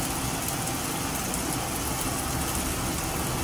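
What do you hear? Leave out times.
Food cooking in a frying pan under a steamed-up glass lid on the stove, over a steady low hum with a faint hiss.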